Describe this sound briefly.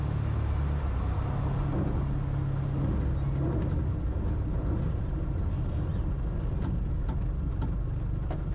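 Light aircraft's piston engine running at low, taxi power, heard close from the cowling, steady with a few slight shifts in pitch.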